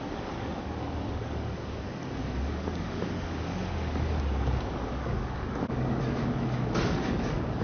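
Low, steady rumble of a heavy diesel vehicle's engine, growing louder over the second half. A burst of sharp crackles comes about seven seconds in.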